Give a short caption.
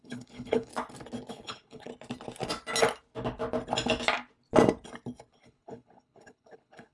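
Mallet blows on the cast-iron crankcase and base plate of a 1929 Maytag Multi-Motor engine, knocking the rusted parts apart.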